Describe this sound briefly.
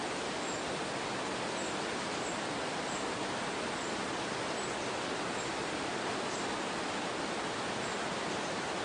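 River Tay rapids rushing steadily below the bridge, a constant even roar of white water.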